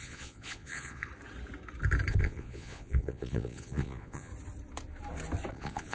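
Polisher parts being handled on a workbench: the armature set down on the table and the plastic motor housing picked up, giving a few knocks and clunks with rubbing and scraping between. The loudest knock comes about two seconds in.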